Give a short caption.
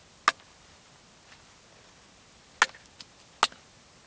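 Hatchet chopping and splitting firewood on a wooden chopping block.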